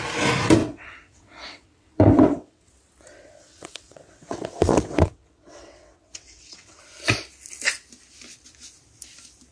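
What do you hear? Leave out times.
Handling noises on a kitchen counter.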